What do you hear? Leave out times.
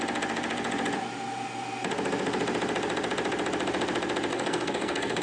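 Milling machine running, its offset boring head spinning and cutting a cam profile in a steel drill-rod blank in repeated passes. The sound is steady and loud.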